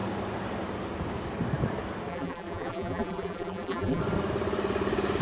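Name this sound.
car engine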